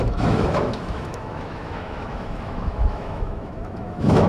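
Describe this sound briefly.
Battery-powered garden tractor pushing snow with its front plough blade: a noisy scraping rush with no engine note.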